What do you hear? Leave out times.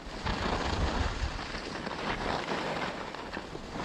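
Wind buffeting the microphone while skiing downhill at speed.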